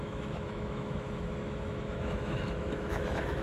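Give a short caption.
Suzuki Jimny's four-cylinder petrol engine running at low revs as the 4x4 creeps down a steep dirt slope, growing a little louder as it comes closer, with its tyres rolling over loose dirt.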